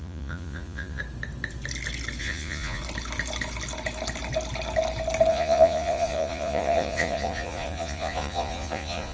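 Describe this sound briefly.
Red wine poured from a bottle into a stemmed wine glass.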